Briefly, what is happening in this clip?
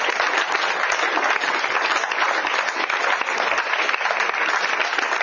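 Small audience applauding steadily, a dense, even clatter of many hands clapping.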